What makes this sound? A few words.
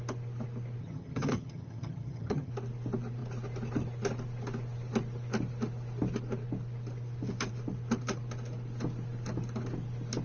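light switch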